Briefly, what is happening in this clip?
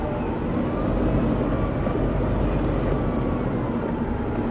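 Heavy-duty tow truck's diesel engine running, heard from inside the cab: a steady low drone with a faint whine that wavers a little in pitch.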